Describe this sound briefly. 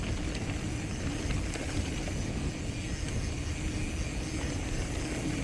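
Cross-country mountain bike riding down a dirt forest trail: a steady rumble of tyres on the ground, with the bike's mechanical rattle.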